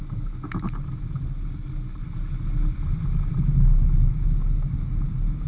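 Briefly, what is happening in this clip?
Off-road 4x4's engine running as the vehicle drives over a rutted dirt track: a low drone that swells a few times.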